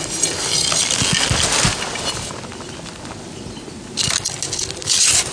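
Dry twigs and grass rustling and crackling as a hand reaches into the brush and picks up an arrow. After a short quieter gap, louder crackling and rustling of brush comes near the end.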